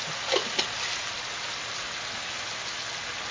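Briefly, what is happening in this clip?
Sliced vegetables sizzling steadily in oil in a non-stick frying pan as they cook down.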